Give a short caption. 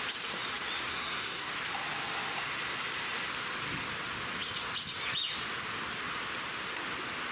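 Small birds chirping in several short bursts of quick high notes.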